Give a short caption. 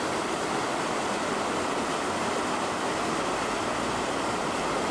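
Steady rush of water flowing down a narrow canal.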